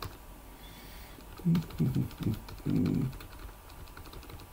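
Computer keyboard typing: scattered light key clicks, with a run of louder, duller keystrokes in the middle.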